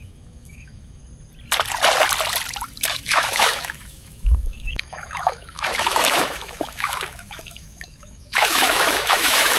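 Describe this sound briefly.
River water sloshing and splashing around a collapsible net shrimp trap as it is worked in the water.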